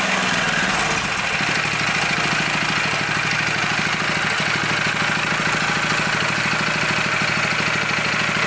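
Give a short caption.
Honda GX small single-cylinder four-stroke engine running and driving a torque converter belt drive.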